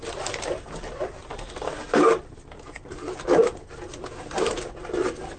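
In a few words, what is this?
paint brush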